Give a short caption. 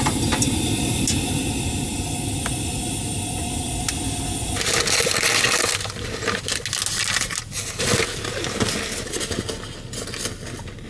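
Food being prepared in a small space.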